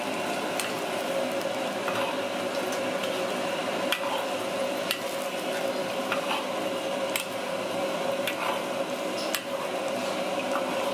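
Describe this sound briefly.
A metal ladle stirring chunks of snake meat cooking in a hot wok, with a steady hiss from the pan and scattered clicks of the ladle against the wok.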